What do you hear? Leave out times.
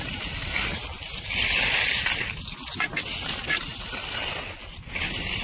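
Skis hissing and scraping over packed snow on a downhill run, swelling in surges with a few sharp clicks, over a low rumble of wind on the microphone.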